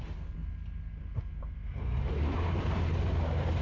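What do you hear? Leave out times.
Toyota 80 series Land Cruiser fording an icy river.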